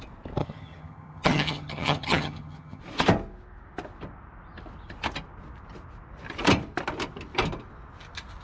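The tailgate and camper shell rear hatch of a pickup truck being handled and shut: a run of sharp clunks and rattles, in groups about one and a half seconds in, at about three seconds, and again near seven seconds.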